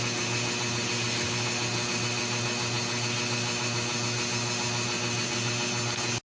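Steady whirring hiss with a low hum, with a single click about six seconds in, after which the sound cuts off abruptly.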